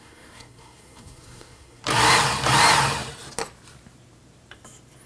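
Work Sharp Ken Onion Edition belt sharpener's motor and abrasive belt run briefly, about one and a half seconds in, for about a second and a half, the pitch rising and falling twice, followed by a sharp click.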